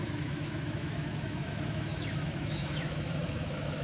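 A steady low engine hum runs throughout. Two brief high chirps fall in pitch a little after halfway.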